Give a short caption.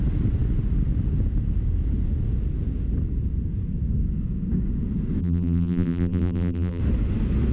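Steel giga roller coaster train running at speed, heavy wind buffeting the front-mounted camera's microphone over a low rumble from the train on its track.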